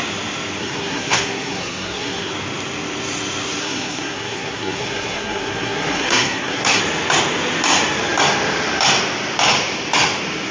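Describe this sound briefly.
Hammer blows.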